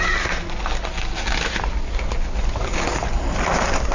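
Plastic carry bags and a small plastic packet rustling and crinkling as they are handled, with a brief louder rustle near the end.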